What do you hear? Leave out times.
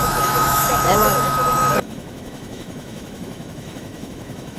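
Military helicopter engine and rotor drone heard from inside the cabin in flight, steady and droning with several constant tones.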